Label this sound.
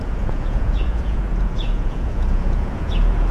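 car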